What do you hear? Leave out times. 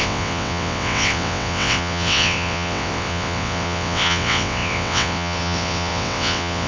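Scattered light clicks and clinks of small metal leatherworking tools, such as stitching chisels, being set down and handled among pieces of leather, at irregular intervals with a few sharper knocks.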